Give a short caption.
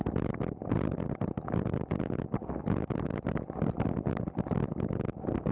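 Wind buffeting and road rumble on a bike-mounted action camera while cycling uphill, with frequent short knocks and crackles from the road surface and mount.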